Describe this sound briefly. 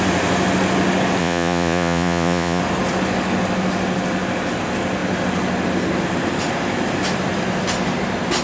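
KAI passenger train coaches rolling past close by.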